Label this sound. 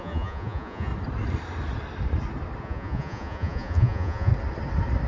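wind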